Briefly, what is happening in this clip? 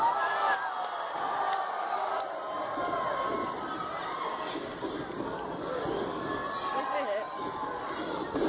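Wrestling crowd cheering and shouting, many voices yelling at once, loud throughout.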